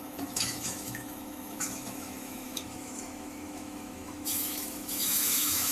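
Thin rava dosa batter poured from a ladle onto a hot dosa griddle, hissing and sizzling as it hits the pan; the hiss starts about two-thirds of the way in and gets louder. Before it come a few light clicks.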